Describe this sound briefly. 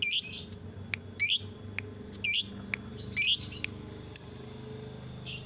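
Fischer's lovebird calling.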